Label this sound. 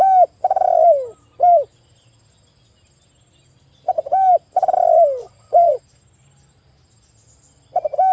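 dove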